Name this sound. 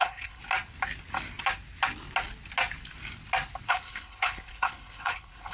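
water buffalo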